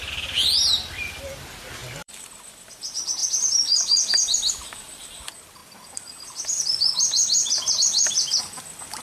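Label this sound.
bird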